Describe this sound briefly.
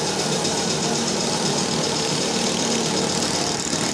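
An air compressor running steadily, with the hiss of a gravity-feed paint spray gun spraying a motorcycle fuel tank.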